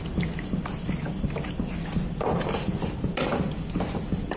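A wooden spatula scraping and knocking against a pan while marinated chicken pieces are stirred, with a few sharp knocks about a second apart. A faint steady sizzle runs underneath.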